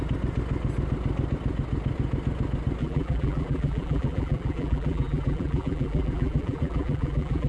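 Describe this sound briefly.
Triumph Scrambler 900's parallel-twin engine breathing through an Arrow aftermarket exhaust.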